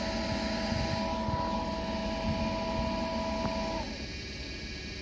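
Railway station noise: two steady high tones held together over a steady rumble, then stopping about four seconds in, leaving the rumble alone.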